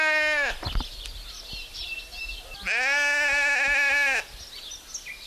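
Sheep bleating twice: two long, steady calls, each about a second and a half long, dropping in pitch as they end, with a single sharp click between them.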